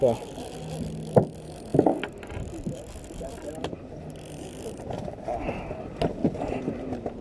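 Conventional fishing reel being cranked while a fish is fought on the line, with a few sharp knocks and voices of other anglers around.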